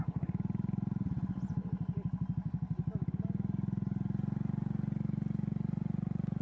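Small motorcycle engine running hard under load as the bike is ridden and pushed up a slippery mud slope, its beat quickening about three and a half seconds in as the revs rise.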